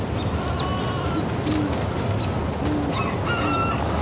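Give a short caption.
Livestock bleating, several wavering calls.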